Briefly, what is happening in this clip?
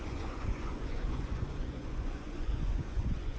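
Wind rumbling on the microphone over the hiss of bicycle tyres on a wet, slushy road.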